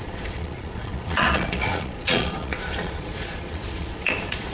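Brake pads being worked by hand out of a disc brake caliper bracket: a few sharp metallic clicks and knocks of the pads' steel backing plates against the bracket, spread over several seconds.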